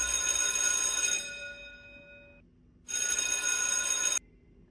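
Phone ringtone ringing twice, each ring a chord of several steady tones. The first ring fades away; the second cuts off suddenly as the call is answered.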